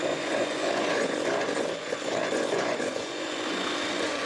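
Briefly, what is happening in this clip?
Handheld electric mixer switched on and running with its beaters in a stainless steel bowl, creaming butter and sugar for a cake batter.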